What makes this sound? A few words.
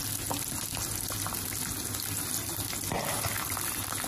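frying food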